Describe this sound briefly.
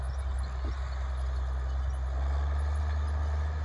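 Farm tractor engines running steadily under load while pulling tillage tools.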